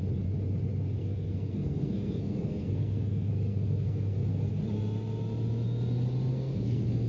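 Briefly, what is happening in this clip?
Motorcycle engine running steadily on the move, with a continuous rush of wind and road noise.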